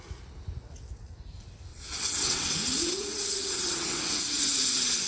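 Crackling ground bloom flower firework: a faint fuse burns, then about two seconds in the firework ignites with a loud hiss of sparks. As it spins, a whine rises and then slowly falls, and sharp crackling pops start near the end.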